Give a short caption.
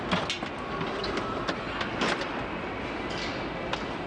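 White plastic tubs and lids knocked and shifted by hand, giving irregular knocks and clatter over a steady mechanical rumble.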